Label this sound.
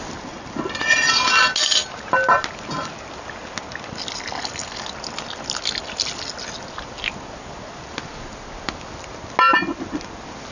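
Dutch oven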